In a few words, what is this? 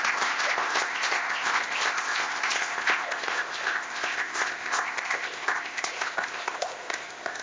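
applause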